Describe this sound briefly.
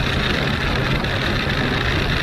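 Huanglong 600 motorcycle's inline-four engine running steadily on the move, with steady wind and road noise.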